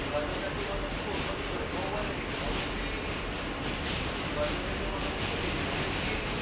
Wythe Av/S 5 St, Brooklyn, NY, USA - Returning Home from Work during Covid-19
Returning home from work during Covid-19.
Sounds of the M train, mostly empty.
Zoom h6
Kings County, New York, United States of America, 26 March 2020, 14:15